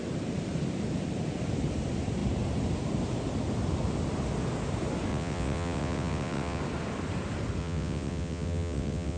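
Ocean surf breaking and washing up a sandy beach: a steady, unbroken rush of waves, heaviest in the low rumble, that rises slightly in the first second.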